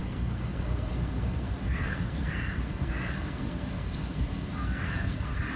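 A crow cawing: two series of three short calls, about two seconds in and again about five seconds in, over a steady low background rumble.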